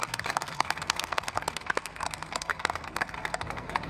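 Audience applauding: many quick, irregular hand claps.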